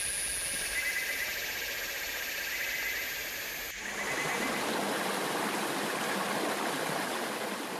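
Rainforest ambience with high, steady insect calls, cut about halfway through to the even rush of a jungle waterfall. Near the end the water gives way to steady, high insect calls again.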